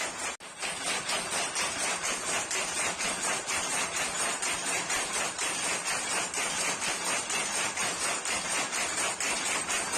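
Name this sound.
power loom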